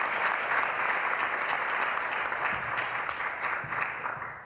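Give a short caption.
Audience applauding.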